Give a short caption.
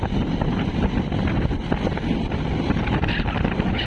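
Wind rushing over the microphone of a moving motorcycle, with engine and road noise underneath.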